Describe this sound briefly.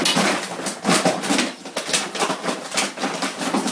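Coonhound rooting in a wagon for a food bag: irregular rustling and crinkling of the bag, with scattered knocks and the dog's own low sounds.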